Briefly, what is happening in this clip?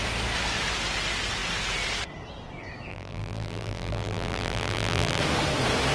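Suzuki SX4 1.6 VVT's four-cylinder petrol engine pulling under load while its tyres churn and splash through wet mud.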